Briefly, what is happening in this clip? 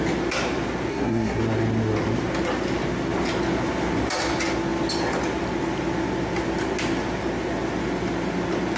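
Scattered metal clicks and knocks as the opened Yamaha mixer amplifier's chassis is handled and screwed back together, with a few short runs of a cordless drill-driver.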